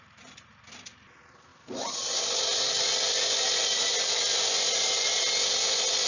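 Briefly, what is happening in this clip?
Band sawmill's electric motor and band wheels starting up with a short rising whine.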